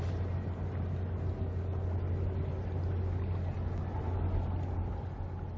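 Steady low drone of a cargo ship's diesel engine heard from far off across the water, over a hiss of background noise.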